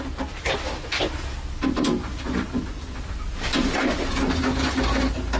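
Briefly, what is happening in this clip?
Scattered small clicks and scrapes of the side-panel screws being undone at the back of a steel desktop computer case.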